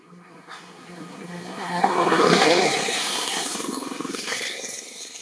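A motor vehicle passing by: its noise swells to a peak about two seconds in, then fades away. A brief sharp noise sounds right at the start.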